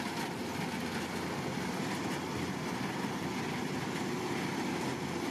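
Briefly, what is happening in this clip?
Kubota DC-105X combine harvester running steadily while cutting rice: diesel engine together with the clatter of the header and threshing works.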